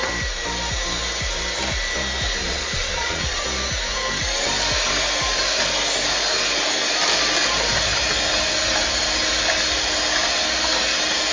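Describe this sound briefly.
Electric hand mixer running, its beaters churning avocado chunks into a thick milk mixture in a steel pot.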